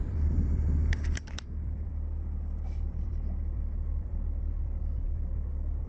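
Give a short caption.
Car driving, with a steady low rumble of engine and road noise.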